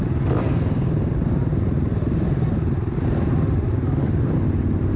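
Motocross bike engines idling steadily, the nearest one loud and close with a rapid, even firing beat, others running around it.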